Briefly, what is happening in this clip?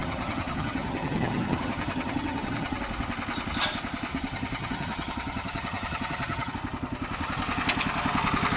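SMG Champion sawmill's engine running steadily.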